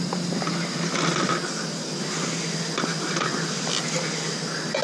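Metal camp cookware clinking and knocking as a pan is set down on a small folding table and a pot is put on a gas-cartridge camp stove: a few separate knocks, with a quick cluster of clatter near the end. A steady faint hum runs underneath.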